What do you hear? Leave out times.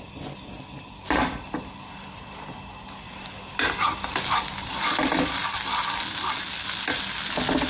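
Tomato frying in hot oil in a nonstick pan while a spoon stirs it, with scattered sharp knocks of the spoon against the pan.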